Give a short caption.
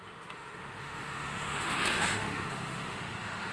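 A motor vehicle coming up and passing close on the road.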